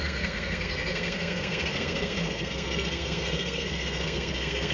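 Turboprop aircraft engine running steadily: a low drone under a high, even whine.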